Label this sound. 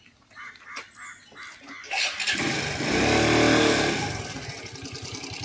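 scooter engine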